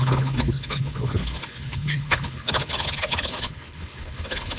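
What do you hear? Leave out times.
Light handling noise: small clicks and scrapes of metal parts and hand tools as a sensor is worked into a car's steering knuckle and tools are moved about on a concrete floor.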